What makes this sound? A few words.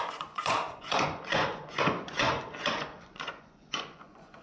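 ratchet wrench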